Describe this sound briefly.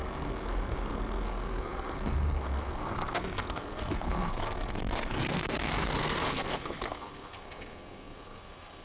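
Car dashcam audio.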